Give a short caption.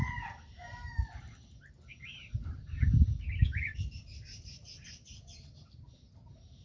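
Birds in an aviary: many short high chirps keep going.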